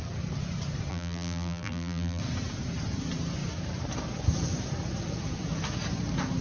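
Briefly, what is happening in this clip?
A motor vehicle engine running steadily as a low rumble, with a few sharp clicks.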